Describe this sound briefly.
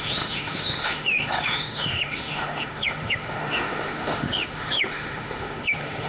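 Yard birds calling.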